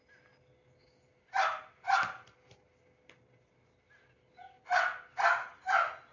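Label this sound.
dog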